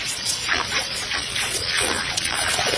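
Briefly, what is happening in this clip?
Water trickling from a garden hose onto a raccoon's paws and into a plastic basin, with small irregular splashes as the paws rub under the stream.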